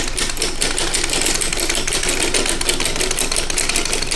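Original-model Dean and Bean's circular sock machine cranked by hand through half a row: a steady, rapid clicking as the latch needles ride up and down through the cams.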